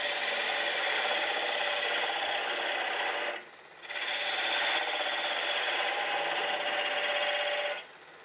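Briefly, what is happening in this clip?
Wood lathe running.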